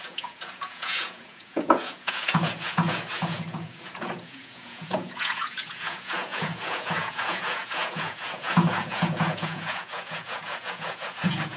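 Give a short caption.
Hands scrubbing a wet, lathered standard poodle coat: irregular wet rubbing and scuffing.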